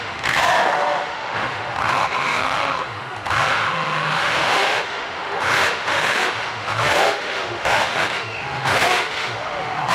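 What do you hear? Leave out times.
Mud bog truck's engine revving hard on the throttle through the mud pit.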